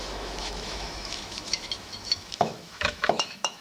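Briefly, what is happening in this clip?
Gloved hand rubbing copper anti-seize grease along a steel roller shaft in quick, even strokes.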